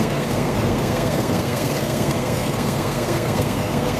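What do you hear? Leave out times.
Steady, loud rush of a heavy rainstorm and rough floodwater, with a faint steady hum underneath.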